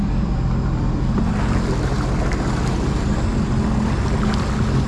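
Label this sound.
jet ski engine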